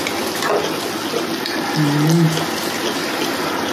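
Food cooking in an electric hotpot: a steady bubbling, sizzling hiss, with a few light clicks of wooden chopsticks against the pot. A short low hum, like a hummed voice, sounds about two seconds in.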